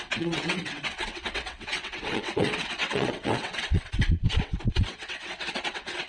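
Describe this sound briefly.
Trowel scraping cement tile adhesive across the back of a large tile: a continuous rough scraping of quick strokes.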